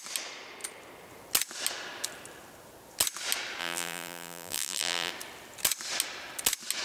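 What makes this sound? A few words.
suppressed rifle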